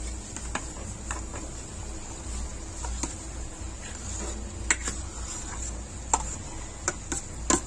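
Steel spoon scraping and knocking against a steel plate as mashed boiled potatoes are pushed off it into a kadhai: irregular sharp clicks and taps, roughly one a second, the loudest in the second half.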